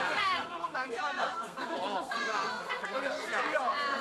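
A crowd of people talking at once, many excited voices overlapping in a large room.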